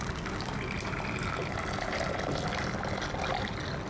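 Strained chicken broth pouring in a steady stream from a glass jug into a stainless steel saucepan, splashing as the pan fills.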